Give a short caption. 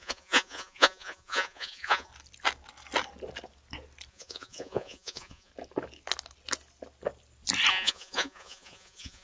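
Close-miked chewing and wet mouth sounds of eating raw beef spinal cord, a dense run of rapid clicks and smacks.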